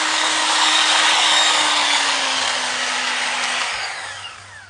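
Electric hand mixer beating egg whites and sugar into a meringue, its motor running steadily with a slight drop in pitch partway through. It is switched off about four seconds in, and the whine falls away as the motor spins down.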